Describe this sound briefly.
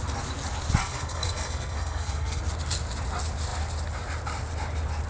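Dogs panting and scuffling about while they play, with rustling and ticks from paws in dry leaves and grass.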